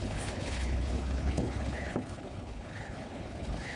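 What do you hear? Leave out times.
Irregular sharp chops of a heavy curved knife through yellowfin tuna onto a wooden cutting table, over the low rumble of a passing vehicle engine and background voices.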